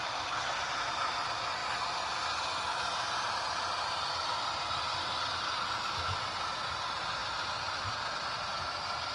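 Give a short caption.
HO scale model freight train rolling past: a steady whirring rattle of many small metal wheels on the track as a long string of tank cars goes by, gradually getting quieter.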